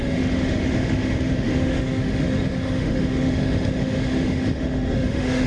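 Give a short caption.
Motorcycle engine running at a steady cruise with a constant hum, under heavy wind rush on a helmet-mounted camera.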